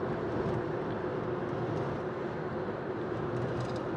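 Road noise and wind rushing through the open windows of a moving car, with a steady low drone underneath.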